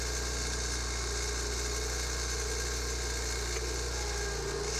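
Gravely Pro-Turn 52 zero-turn mower's engine running steadily, heard close up from the machine itself, its tone shifting slightly near the end.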